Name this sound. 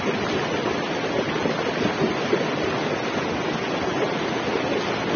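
stream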